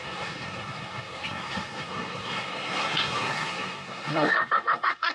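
Wind on the microphone and sea water washing and splashing along the hull, then, about four and a half seconds in, a quick run of about seven short, loud vocal calls.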